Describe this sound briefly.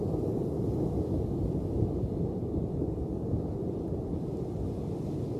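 Steady low rumble of surf breaking on a beach, mixed with wind buffeting the microphone, with no distinct wave crashes standing out.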